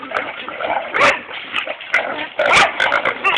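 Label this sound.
dog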